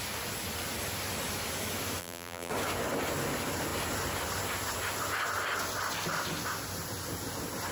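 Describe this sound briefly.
High-pressure washer lance spraying water onto a foam-covered truck fuel tank, rinsing off the snow foam: a loud steady hissing spray that swells now and then.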